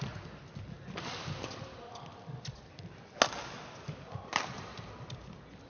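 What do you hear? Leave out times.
Badminton rackets striking the shuttlecock in a doubles rally: about four loud, sharp cracks at uneven intervals, with fainter knocks between them.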